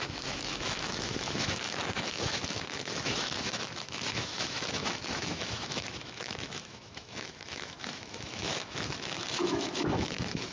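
Rustling and crackling handling noise of fingers and fabric rubbing against a handheld phone's microphone, in dense irregular clicks that grow louder about two seconds in and again near the end.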